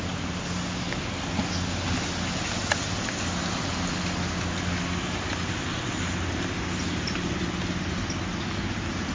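Steady low mechanical hum, with a few brief high bird chirps in the second half.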